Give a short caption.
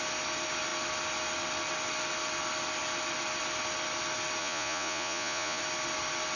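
Brother TC-324 drill and tapping center's spindle running at a steady 1500 RPM: an even whir with a few steady tones over a hiss.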